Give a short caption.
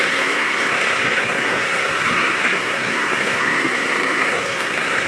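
A vehicle engine running steadily, with road noise.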